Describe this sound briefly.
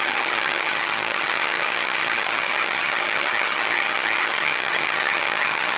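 Steady background hum and hiss.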